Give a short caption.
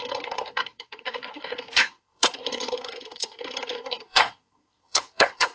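Small neodymium magnetic balls clicking and rattling: a dense crackle as strands of balls roll and fold against each other, broken by a few loud snaps.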